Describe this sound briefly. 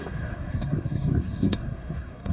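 Hand and tool handling at the oil drain plug.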